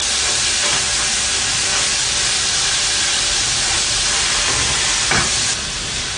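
Striploin steak sizzling steadily on a hot grill pan, its second side searing just after being turned over. There is a brief click about five seconds in, and the sizzle drops a little after it.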